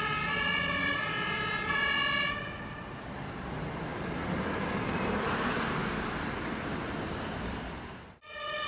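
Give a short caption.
Two-tone sirens of German fire-service vehicles.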